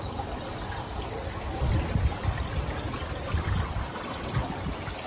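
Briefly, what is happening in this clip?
Water trickling and pouring steadily from a garden water feature.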